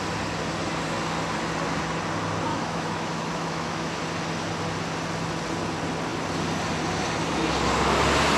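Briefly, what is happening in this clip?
Steady road traffic noise with a constant low hum underneath.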